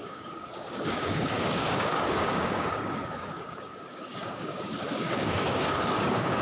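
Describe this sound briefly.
Surf on a rough sea.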